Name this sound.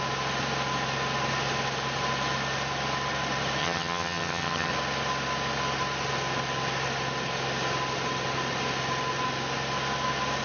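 trencher engine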